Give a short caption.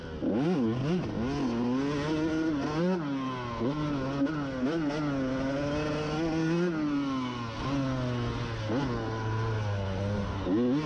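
1999 Honda CR125's two-stroke single-cylinder engine, heard close from a camera on the bike, revving hard with its pitch climbing and dropping over and over as the bike is ridden around a dirt track.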